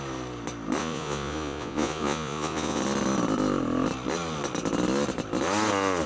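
Honda CR500's two-stroke single-cylinder engine on throttle, its pitch rising and falling again and again in short blips, with a longer rise and drop near the end. A few sharp knocks come through between the revs.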